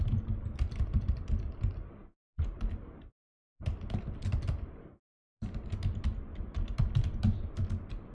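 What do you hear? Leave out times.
Typing on a computer keyboard: rapid keystroke clicks in four runs, broken by brief silent pauses.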